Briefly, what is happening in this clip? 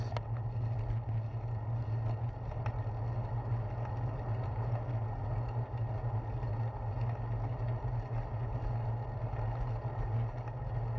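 Road rumble and wind noise from a bicycle ride, picked up by a handlebar-mounted GoPro.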